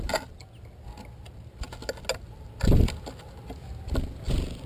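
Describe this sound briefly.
Irregular sharp taps and clicks of an American goldfinch pecking at sunflower seeds on a wooden feeder tray right beside the microphone, with a few heavier knocks among them.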